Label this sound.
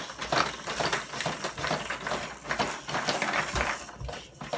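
plastic toys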